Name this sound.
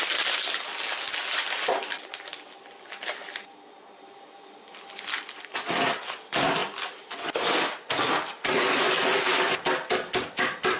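biscuit crushing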